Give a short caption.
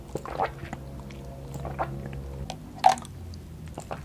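Soft, close-miked mouth sounds of sipping through a straw.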